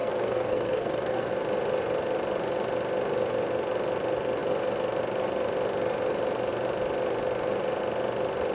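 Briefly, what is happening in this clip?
Chinon SP-330MV Super 8 sound projector running with film going through it: a steady mechanical whirr from its motor, fan and film-advance mechanism.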